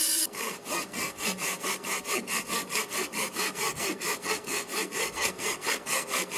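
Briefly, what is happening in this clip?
Bandsaw running, its blade nibbling out the waste between dovetail tails in a cedar board: a steady whir with a fixed hum and the noise of the cut.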